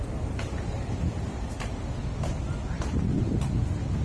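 Footsteps on a paved walkway at a steady walking pace, about one step every 0.6 s, over a steady low rumble of outdoor wind and traffic.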